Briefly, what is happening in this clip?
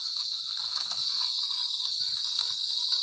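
Steady chorus of night insects, an unbroken high-pitched trill.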